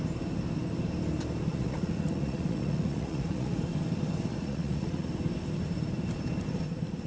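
A steady low motor-like rumble, with faint steady high-pitched tones above it.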